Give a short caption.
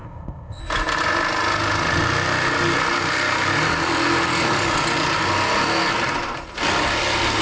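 Handheld cordless power shear cutting a ribbed steel roofing panel, a loud steady mechanical chatter.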